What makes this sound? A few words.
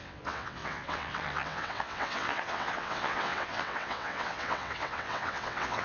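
applause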